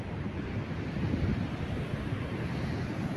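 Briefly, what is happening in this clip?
Water pouring over a curved concrete overflow weir and churning below it.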